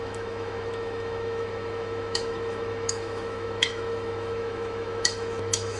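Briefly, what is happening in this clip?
Steady hum of an induction hob running.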